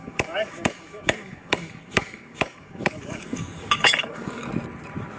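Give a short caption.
Lump hammer striking a bolster chisel on a concrete block to cut it in two.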